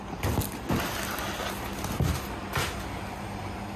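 A few dull knocks and bumps as a large cardboard parcel is handled, over a faint steady hum.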